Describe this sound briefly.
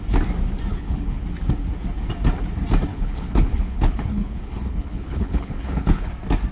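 Passenger coaches of a train rolling past close by: a steady rumble with irregular sharp clacks as the wheels cross rail joints.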